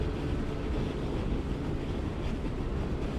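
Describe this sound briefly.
Wind buffeting the microphone while riding a Yamaha Aerox scooter, with the scooter's engine running steadily and faintly underneath.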